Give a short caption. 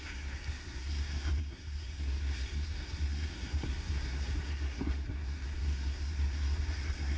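Wind buffeting the microphone of an action camera carried along at speed, a constant low rumble, with the hiss of a snowboard gliding and scraping over ice.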